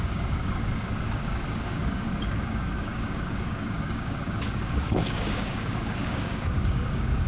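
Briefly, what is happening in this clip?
An engine running steadily, with scattered knocks and clicks.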